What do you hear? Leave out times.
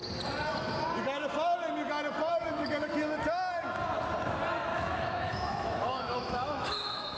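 Basketball game in a gym: the ball bouncing on the hardwood and players and spectators calling out, echoing in the large hall.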